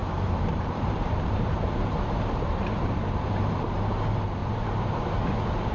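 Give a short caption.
A Jeep driving along a mountain road, heard from a camera mounted on its hood: a steady rush of engine and road noise.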